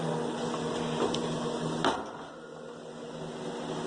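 Steady low hum of a running appliance, broken by one sharp knock about two seconds in.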